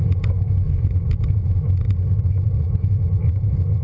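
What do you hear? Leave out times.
Steady heavy rumble of wind and road vibration on a handlebar-mounted camera on a moving road bike, with faint scattered clicks and rattles.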